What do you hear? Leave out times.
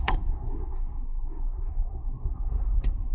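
Irregular light metal clicks and taps as a precision screwdriver and small screws and cover plates are fitted over the display connectors inside an opened iPad.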